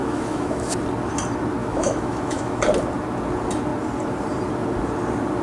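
A handful of light clicks and taps of small metal eyelets and grommets being handled on a granite slab, over a steady background hum.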